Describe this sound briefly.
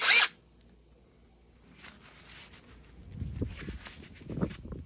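Hyoja 21 V cordless electric chainsaw with an 8-inch bar.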